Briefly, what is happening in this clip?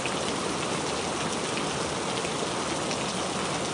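Steady rain falling on window glass.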